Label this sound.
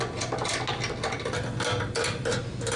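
ratchet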